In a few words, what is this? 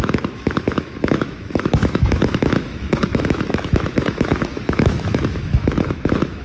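fireworks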